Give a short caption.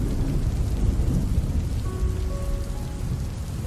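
Steady rain falling.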